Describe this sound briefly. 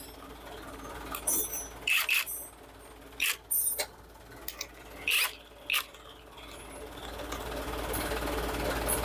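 Metal tools and engine parts clinking and knocking during engine assembly, with a cordless power tool running in stretches.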